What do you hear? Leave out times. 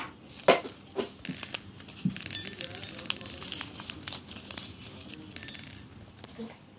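Scissors snipping a small paper label.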